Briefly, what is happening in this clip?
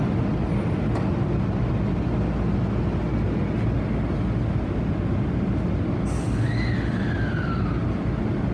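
Tobu 50000-series electric train starting from the platform over a steady low rumble.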